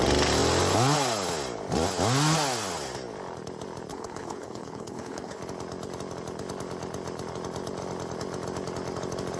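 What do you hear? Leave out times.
Echo CS-400 two-stroke chainsaw just started on regular 89-octane gas mixed with two-stroke oil. It gives a couple of quick revs and settles to a lower running speed.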